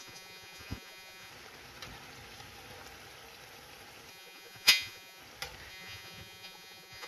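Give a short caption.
Falafel patties sizzling faintly in shallow oil in a frying pan, fried golden brown and done. A metal slotted spatula scrapes and knocks against the pan as they are lifted out.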